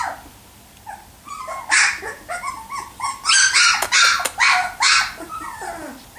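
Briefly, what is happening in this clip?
Young puppy yipping and barking in play. Small falling whiny yips come first.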